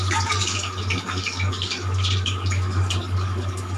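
Cumin seeds and a dried red chilli sizzling and crackling in hot oil in a metal kadai, with many small pops: the whole spices are being tempered. A steady low hum runs underneath.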